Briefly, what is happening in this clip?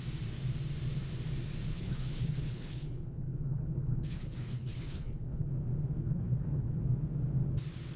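Gravity-feed air spray gun hissing as paint is sprayed onto a car bonnet.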